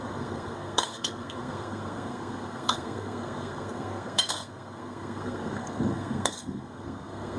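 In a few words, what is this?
spoon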